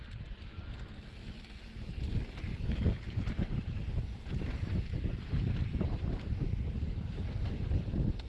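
Wind buffeting the microphone over the rattle and tyre crunch of an electric mountain bike riding a rough trail, with irregular knocks throughout; it gets louder about two seconds in.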